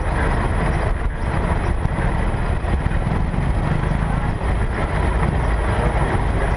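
Car driving slowly, heard from a camera on its bonnet as a loud, steady rumble that is heaviest in the low end.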